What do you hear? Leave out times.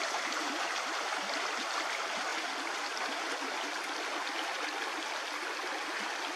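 Mountain creek water rushing steadily.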